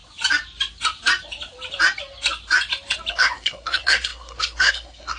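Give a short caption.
A flock of chickens clucking.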